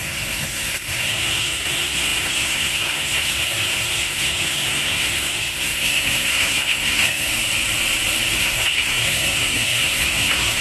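Julienned potato, pointed gourd and tomato sizzling steadily in hot oil in a kadai, stirred with a spatula that scrapes the pan now and then. The sizzle grows a little louder about halfway through.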